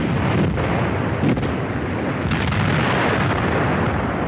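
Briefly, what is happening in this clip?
Heavy naval gunfire and bursting shells in a continuous barrage, shots and impacts following one another with hardly a pause.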